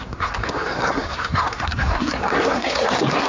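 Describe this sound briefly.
Shallow muddy water splashing and sloshing as someone wades and grabs at fish by hand, in irregular bursts.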